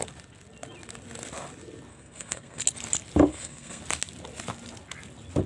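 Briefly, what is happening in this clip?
Black plastic parcel wrapping being slit with a box cutter and pulled off a cardboard box.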